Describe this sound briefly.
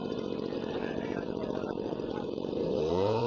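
Small model-airplane engine running at a steady buzz.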